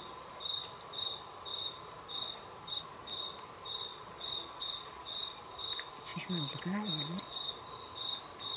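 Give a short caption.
Steady insect chorus of cricket-like callers.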